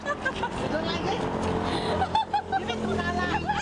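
Overlapping chatter of several people over the steady low hum of a motor vehicle's engine.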